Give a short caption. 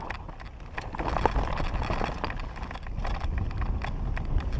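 Mountain bike descending a rough, stony trail: tyres crunching and bumping over loose rocks, with the bike rattling in a constant irregular clatter of knocks.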